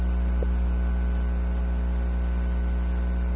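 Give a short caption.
Steady electrical mains hum with a stack of fainter, higher steady tones above it. A few faint clicks are scattered through it.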